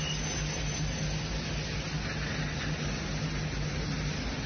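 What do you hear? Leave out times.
Freight train of GATX tank wagons rolling past at close range: a steady rumble of steel wheels on the rails with a low hum.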